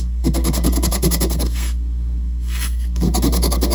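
A coin scratching the coating off a paper scratch-off lottery ticket in quick, rapid strokes, with a brief pause about two seconds in.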